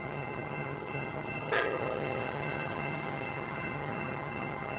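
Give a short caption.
Amtrak diesel passenger locomotive sounding its air horn in four blasts, short, long, very short and long, roughly the pattern of a grade-crossing signal, over the steady rumble of the approaching train.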